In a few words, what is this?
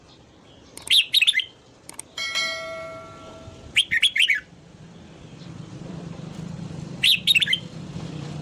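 bulbul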